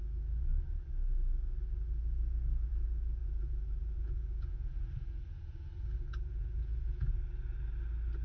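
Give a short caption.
Tuned 2011 Subaru WRX STI's turbocharged flat-four heard from inside the cabin, idling with a steady low rumble.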